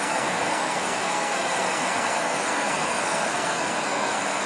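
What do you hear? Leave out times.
Steady jet aircraft engine noise on an airport apron, an even rushing sound with a faint high whine over it.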